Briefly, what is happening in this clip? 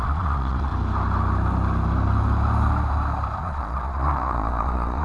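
A small vehicle engine running steadily and loudly, with a constant hiss over it and only slight changes in pitch.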